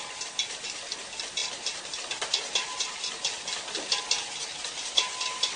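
Wire whisk beating egg yolks and sugar in a stainless steel bowl until pale, its wires clicking rapidly and evenly against the metal.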